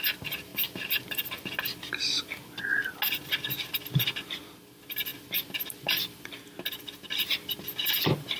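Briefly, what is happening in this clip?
Pencil writing on lined paper: faint, quick scratching strokes of the lead.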